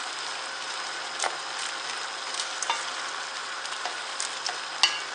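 Stir-fried noodles with shrimp and vegetables sizzling in a pot as they are stirred and tossed with a spatula: a steady frying hiss with a few sharp knocks of the spatula against the pot.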